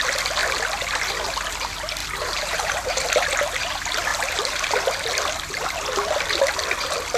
stones in the river add more murmurring sound...
Utenos apskritis, Lietuva, 30 August